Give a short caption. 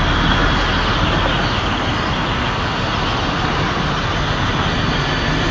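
Diesel shunting locomotive's engine running steadily as the locomotive creeps slowly out of its shed, exhaust smoking from the stack.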